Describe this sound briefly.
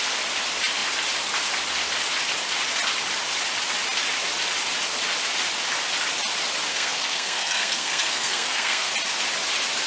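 Steady heavy rain falling on a paved yard and corrugated roofing, with water running off the roof edges.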